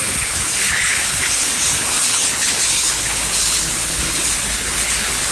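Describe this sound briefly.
Steady hissing water spray from garden-hose nozzles washing mud off mountain bikes.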